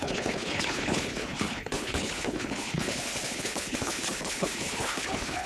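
Rapid, overlapping gunfire from automatic weapons in an exchange of fire, shot after shot with no break.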